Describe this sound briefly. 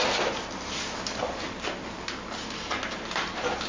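Cardboard packaging being handled: an inner box and insert tray sliding, rubbing and knocking against the outer box.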